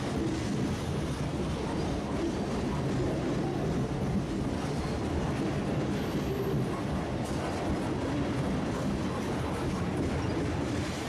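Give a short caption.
Freight train cars, mostly boxcars and covered hoppers, rolling past close by. The steel wheels on the rails make a steady noise.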